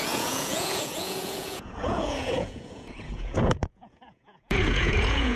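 Traxxas UDR RC truck's brushless electric motor whining, its pitch rising and falling with the throttle, with a few knocks from the truck over rough ground. The sound drops out for under a second just past the middle and comes back abruptly.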